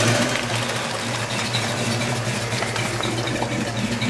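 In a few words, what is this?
car engine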